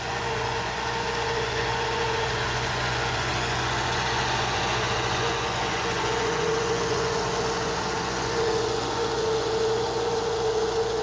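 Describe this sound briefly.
Fiat 640 tractor's four-cylinder diesel engine running steadily as it pulls a disc harrow through the field.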